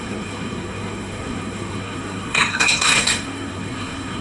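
A metal spoon and a ceramic plate clinking against a ceramic bowl as a boiled egg is slid off onto the noodles: a quick cluster of ringing clinks lasting under a second, about halfway through, over a faint steady hum.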